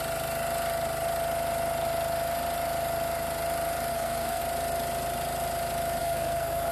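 Motorboat engine running at a steady speed, a constant low rumble with a steady hum over it.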